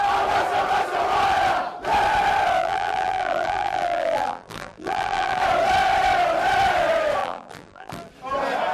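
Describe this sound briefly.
A large group of men chanting loudly in unison, a short falling phrase repeated over and over with brief breaks between.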